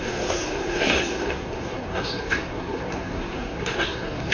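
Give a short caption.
Shell of a whole cooked lobster cracking and snapping as it is broken apart by hand.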